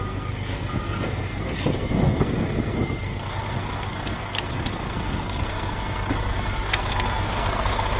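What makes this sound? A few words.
backup alarm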